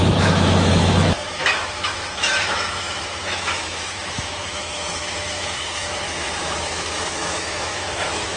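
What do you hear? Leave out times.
Komatsu PC200 hydraulic excavator's diesel engine running under load, its pitch dipping and rising as the hydraulics work, with clanks and knocks from the machine.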